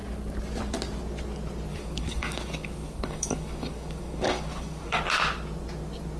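Plastic food container being opened: soft handling taps, then two sharp snaps about a second apart as the lid is pulled off, the second the louder, over a faint steady hum.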